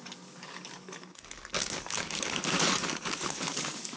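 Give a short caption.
Kitchen preparation sounds: rustling and crinkling with clicks and knocks of a steel pot, lid and bowl.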